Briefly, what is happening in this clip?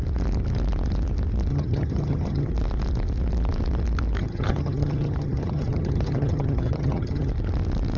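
Loud, steady wind buffeting and rumble on a cycling action camera's microphone while riding a bicycle at speed on a wet road.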